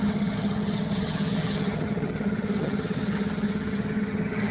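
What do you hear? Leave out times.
A heavy engine runs steadily at idle.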